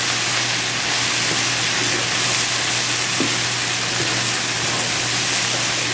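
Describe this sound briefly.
Chopped okra frying with a steady sizzle in a non-stick frying pan while a wooden spatula stirs it, with now and then a light tap or scrape of the spatula on the pan.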